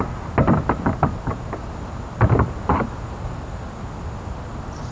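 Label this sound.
plastic boat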